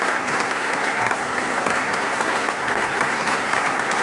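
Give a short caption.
Audience applauding: dense, even clapping that keeps up steadily throughout.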